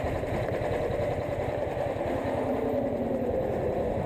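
Motorcycle engine idling steadily, a fast, even low-pitched chugging.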